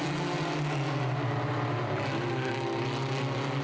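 Engines of SsangYong Actyon race utes running hard on track, a steady drone whose pitch wavers slightly.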